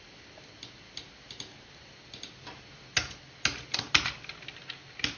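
Computer keyboard being typed on: a few light, scattered keystrokes at first, then a quicker run of louder keystrokes from about three seconds in.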